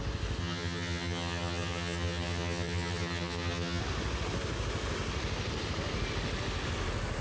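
CF Moto 520L ATV's single-cylinder four-stroke engine running with a fast, even pulsing, under a steady broad hiss.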